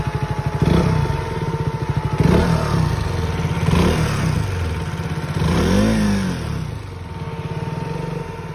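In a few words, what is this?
motorcycle engine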